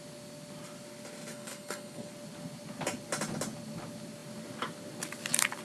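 Plastic sleeve pages of a trading-card binder being handled and turned: scattered faint crinkles and clicks, with the loudest cluster about five and a half seconds in.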